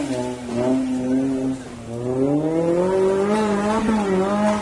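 Off-road 4x4 jeep engine revving hard under load as it climbs a steep dirt slope. The pitch sags briefly, rises for a couple of seconds, then drops near the end.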